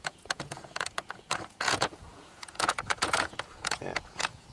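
Handling noise from a handheld camera being moved about: a string of irregular light clicks and scuffs.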